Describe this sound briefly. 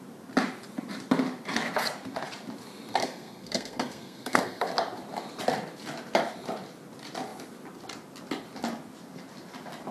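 Golden retriever puppy's claws and paws clicking, tapping and scuffling irregularly on a hard tile floor and rugs as it plays.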